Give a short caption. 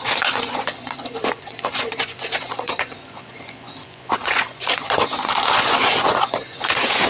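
Paper cover sheet being peeled back off the glued surface of a diamond painting canvas, crinkling and crackling.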